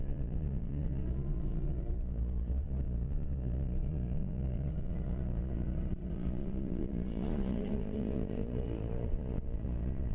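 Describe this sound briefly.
Turbocharged Toyota 1JZ straight-six in a drift-built Mark II, heard from inside the cabin while drifting.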